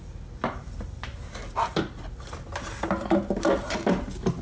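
Aluminium valve cover of a GM 2.4 Ecotec engine being lowered and settled onto the cylinder head: a few sharp metal knocks, then a quick run of small knocks and clatter during the last two seconds.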